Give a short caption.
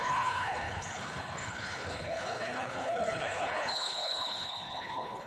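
Basketball dribbling and bouncing on a hardwood gym floor during play, with players and spectators shouting in the echoing gym.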